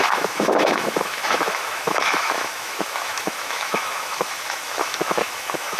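Slow footsteps on gravel and dry grass, irregular and cautious, with one sharp click a little over two seconds in.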